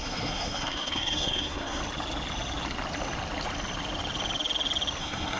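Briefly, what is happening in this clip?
Night insects calling.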